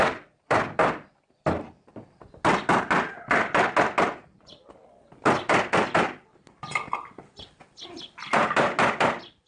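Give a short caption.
Hammer striking a wood chisel, cutting the cracked wood out of a wooden door panel.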